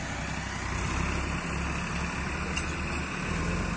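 Ford 3630 tractor's diesel engine running under load as it pulls a heavily loaded sugarcane trolley through a field, a steady low throb.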